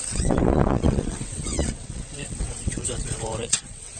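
Boot lid of a Gentra sedan being unlatched and lifted, with a loud rush of handling noise in the first second and a brief high squeak, then voices in the background.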